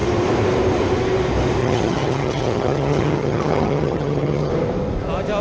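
London Underground tube train running at speed along the platform and pulling out into the tunnel: a loud, steady rumble with a whine that climbs slowly in pitch as the train accelerates.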